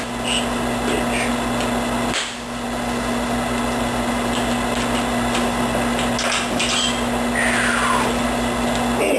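Disposable gloves being pulled onto hands: soft rubbery rustles, small snaps and short stretching squeaks, one falling squeak past the middle and a louder rustle near the end, over a steady low electrical hum.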